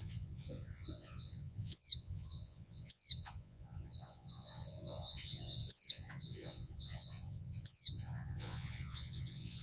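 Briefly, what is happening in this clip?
Female white-eye (pleci) calling.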